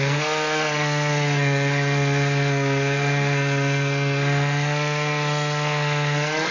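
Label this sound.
chainsaw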